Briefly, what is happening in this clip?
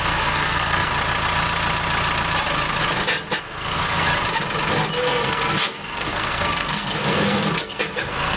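Case skip loader's diesel engine running steadily while the loader arms and rear box blade are worked on the hydraulics.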